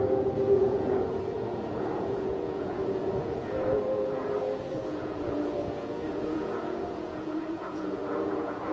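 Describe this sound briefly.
Hawker Hunter F58A jet's Rolls-Royce Avon turbojet in flight: a whining tone that shifts in pitch while the jet is distant.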